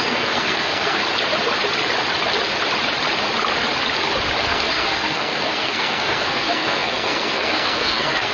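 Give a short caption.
Mountain stream flowing over and around boulders: a steady, unbroken babble of running water.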